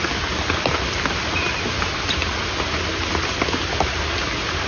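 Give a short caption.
Steady rain falling on a creek, an even hiss with scattered sharp taps of single drops landing close by at irregular moments.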